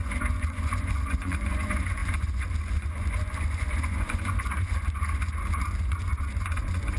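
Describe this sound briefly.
Rally car driving fast on a dirt track: a loud, steady low rumble of engine and road noise, the engine pitch rising and falling faintly.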